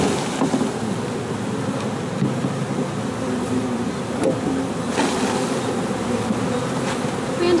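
Many honey bees buzzing in the air around an open hive, a steady hum, with a few short sharp knocks spread through it.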